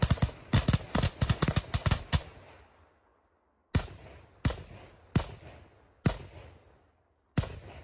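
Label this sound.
fireworks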